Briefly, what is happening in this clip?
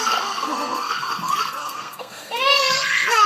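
Baby laughing in a string of high-pitched giggles.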